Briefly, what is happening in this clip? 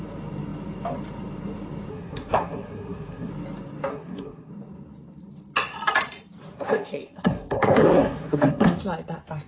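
Dual-basket air fryer humming steadily with a few light clinks of tongs against its basket.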